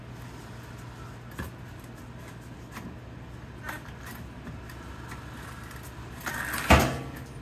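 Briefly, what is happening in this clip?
Handling noise from an electric RC buggy and its pistol-grip radio transmitter.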